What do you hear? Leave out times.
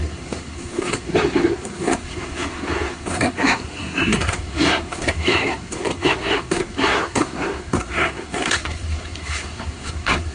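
Scissors snipping through Superfresco textured wallpaper, a run of short irregular cuts with the paper rustling.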